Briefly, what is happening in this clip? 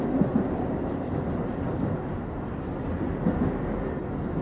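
Keio 9000 series electric train heard from inside: steady rumble of wheels on rails with some rail-joint clacking, under the motors' whining inverter tones.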